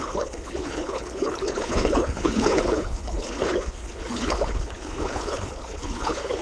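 Small waves lapping and splashing irregularly at the lake's edge, with a low wind rumble on the microphone from about one and a half seconds in.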